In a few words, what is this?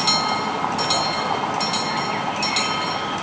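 crossing bell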